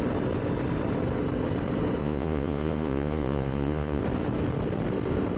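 Motorcycle engine running steadily at cruising speed, a constant drone with no change in pitch, over the rush of air past the moving bike.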